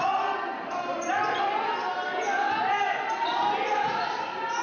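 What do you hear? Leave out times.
A basketball dribbled on a hardwood gym floor, with players' and spectators' voices calling out and echoing around the gym.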